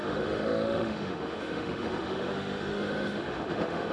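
Bajaj Dominar 250's single-cylinder engine accelerating hard in a pickup run from first gear. Its note climbs steadily, breaks about a second in and climbs again, as at a gear change.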